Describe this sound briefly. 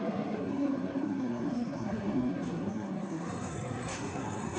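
San Francisco Fire Department pumper engine's diesel running as it drives up and turns in the street.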